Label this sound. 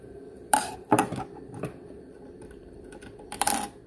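screwdriver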